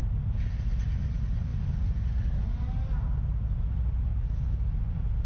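Semi truck's engine and road noise, a steady deep rumble, with a faint voice briefly about two and a half seconds in.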